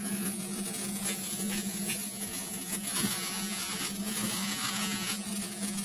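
Ground beef sizzling in a hot frying pan as it is smashed flat into burger patties under a saucepan pressed on parchment paper. The sizzle starts right at the beginning and swells and eases several times, with a few light clicks.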